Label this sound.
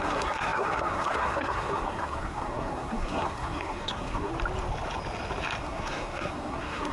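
stream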